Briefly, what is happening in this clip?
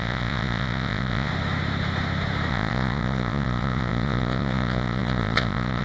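Harley-Davidson motorcycle's V-twin engine running steadily at road speed, with wind rushing over the microphone.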